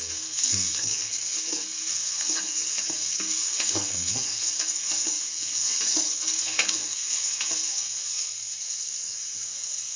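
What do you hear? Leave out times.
Diced bell peppers, green chilies, shallots and garlic sizzling in oil in a steel pan as they are stirred, with a steady hiss and scattered clicks of the utensil against the pan.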